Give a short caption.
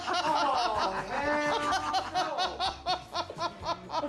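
A person laughing hard and without a break, in quick repeated bursts.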